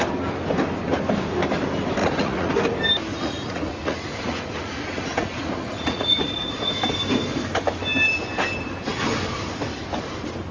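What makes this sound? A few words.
freight train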